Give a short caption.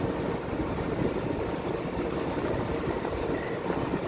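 São Paulo Metro train pulling into the platform and standing with its doors open, a steady rumble of rail traffic and the train's running equipment.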